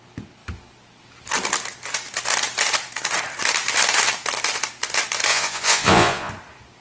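A GAN 356 XS 3x3 speedcube being turned at full speed: a rapid, dense clatter of plastic clicks lasting about four and a half seconds, ending in one loud thump as the hands slap down on the stackmat timer to stop it.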